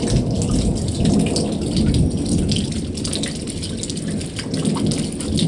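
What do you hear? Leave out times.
Thunderstorm: steady rain pattering.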